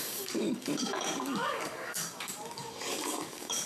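About half a dozen sharp clinks with a brief high ring, the loudest near the end, like dishes or cutlery being handled, with a small child's voice vocalizing between them.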